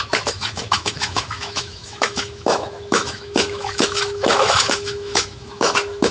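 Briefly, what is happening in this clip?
A singing bowl rings with one steady tone that holds for long stretches with short breaks.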